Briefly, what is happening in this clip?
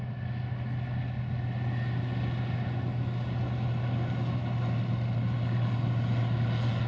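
Case IH 2166 Axial-Flow combine harvester running steadily while harvesting corn.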